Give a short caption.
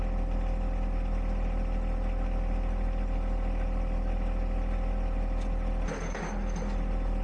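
John Deere 1025R tractor's three-cylinder diesel engine running at a steady idle.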